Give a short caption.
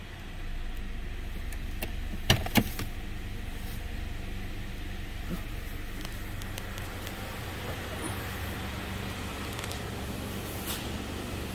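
2013 Dodge Dart's 2.0-litre four-cylinder engine idling steadily.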